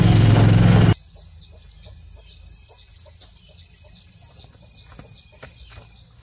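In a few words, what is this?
chicken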